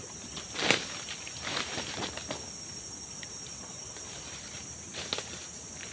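Footsteps rustling and crunching through dry leaf litter and sticks on a forest floor, with a sharp snap about half a second in and another shortly before the end.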